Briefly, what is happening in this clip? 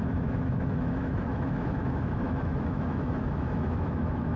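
Kawasaki Z H2's supercharged inline-four engine running while the motorcycle is ridden, with wind rush over the microphone.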